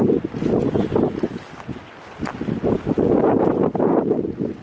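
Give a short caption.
Wind buffeting an outdoor camera microphone.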